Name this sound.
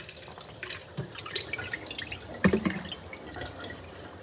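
pouring liquid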